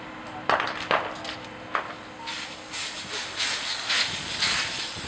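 A burning dumpster fire giving a few loud sharp cracks, then, from about two seconds in, a hiss that surges in repeated bursts as fire-hose water hits the flames and turns to steam.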